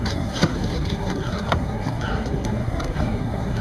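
Hobie Mirage kayak pedal drive squeaking with each pedal stroke: short falling squeaks about twice a second, with faint clicks, over light water and wind noise.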